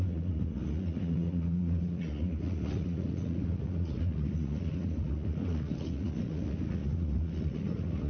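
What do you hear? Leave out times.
BKM-60102 tram running along the track, heard from on board: a steady low rumble of wheels and running gear.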